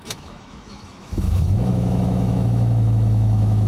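Audi RS6 (C6) 5.0 V10 bi-turbo engine started from inside the cabin: a couple of clicks, then about a second in the engine catches with a sudden loud burst and settles into a steady idle.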